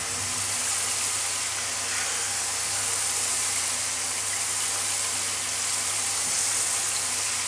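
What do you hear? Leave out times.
Water spraying from a handheld pet-bath shower head onto a tiled floor.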